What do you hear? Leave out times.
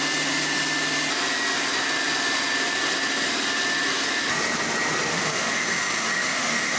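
Water-fed stone bridge saw running, its large circular blade cutting a stone slab: a steady mechanical whine and hum with a high tone.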